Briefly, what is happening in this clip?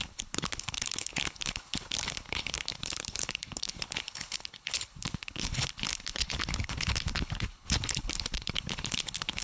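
A small printed packet being crinkled and squeezed between the fingers right at a condenser microphone. It gives a dense run of fast, crisp crackles with a few brief pauses.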